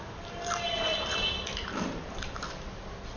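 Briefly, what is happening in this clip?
Close-up eating sounds: chewing and biting a mouthful of pea pulao and raw onion ring, with repeated short wet smacks and sharp mouth clicks.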